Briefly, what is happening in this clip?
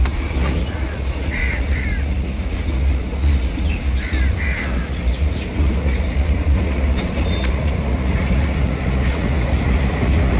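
Trains passing on a rail bridge.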